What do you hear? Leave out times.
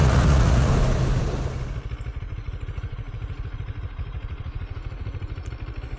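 CFMOTO 650NK's parallel-twin engine running on the move.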